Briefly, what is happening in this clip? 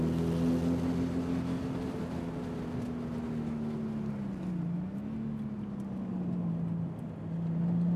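Turbocharged Toyota Supra inline-six heard from inside the cabin on track, revving hard and easing off, its pitch dropping sharply at several gear changes.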